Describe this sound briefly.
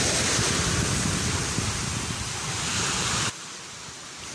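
Small waves washing onto a shingle beach, with wind buffeting the microphone.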